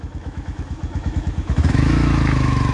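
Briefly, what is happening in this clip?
Engine of a moving road vehicle running at low speed with an even pulsing beat.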